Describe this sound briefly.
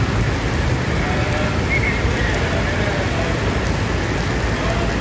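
Heavy rain pouring steadily onto paving, a continuous even hiss of a downpour, with a low steady hum underneath.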